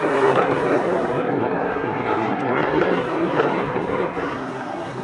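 Loud jet noise from F-16 fighter engines flying past, a dense rumbling roar that fades gradually through the second half.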